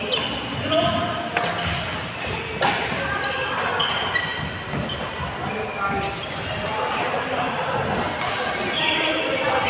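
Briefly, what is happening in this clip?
Badminton rallies in a large indoor hall: irregular sharp racket hits on shuttlecocks from this and neighbouring courts, short shoe squeaks on the court floor, and players' voices carrying through the hall.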